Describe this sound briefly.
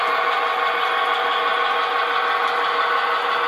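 Model railway locomotives running steadily over the track: small electric motors whirring and wheels rattling on the rails.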